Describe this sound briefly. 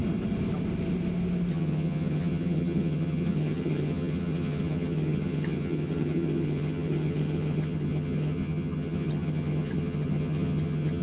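Steady low cabin rumble of a Boeing 737-800 taxiing, its CFM56-7B jet engines at taxi power.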